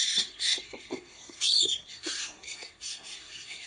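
Budgerigars squawking: a run of short, harsh, high-pitched calls, with one louder call a little under halfway through.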